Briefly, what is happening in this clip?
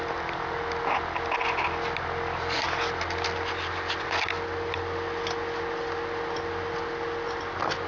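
Irregular light clicks and taps of small objects on a desk as a cat paws and bats at them, a few of them sharper knocks. A steady faint hum runs underneath.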